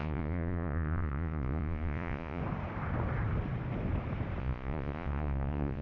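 Heavy wind buffeting on the microphone over rushing river water, a loud, continuous rumbling noise.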